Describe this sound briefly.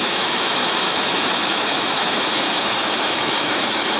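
Waterfall: a steady, unbroken rush of water falling and splashing into a pool.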